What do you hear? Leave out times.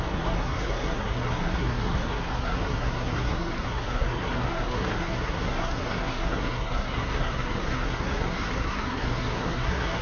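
Semi truck running down the road, heard from inside the cab: steady engine drone with road and wind noise.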